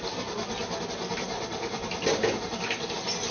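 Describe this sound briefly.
Batter balls deep-frying in a large wok of hot oil, a steady crackling sizzle.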